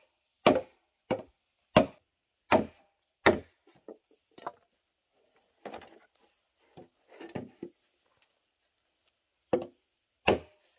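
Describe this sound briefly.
Machete chopping into a green bamboo pole, sharp separate strikes on the wood.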